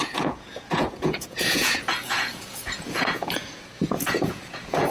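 Irregular small clicks, scrapes and knocks of a screw being turned in by hand and hardware being handled, with one sharper knock about three seconds in.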